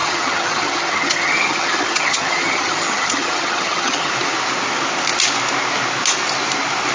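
Dry twigs snapping: a scattering of about eight sharp cracks, irregularly spaced, as kindling is broken and handled at a wood fire, over a steady soft hiss.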